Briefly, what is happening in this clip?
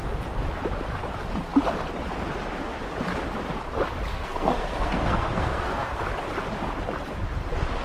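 Wind buffeting the microphone as a steady low rumble over small waves washing against a rocky shore.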